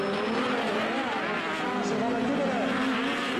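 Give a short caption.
Several VW Beetle-based autocross cars racing on dirt, their air-cooled flat-four engines revving up and down at different pitches, overlapping as they go round the track.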